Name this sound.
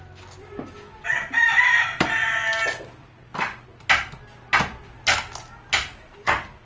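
knife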